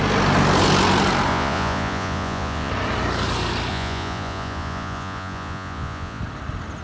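Road vehicles passing close by on asphalt: one swishes past about half a second in, and a pickup truck follows a few seconds later over a low engine hum. The noise then fades to quieter traffic.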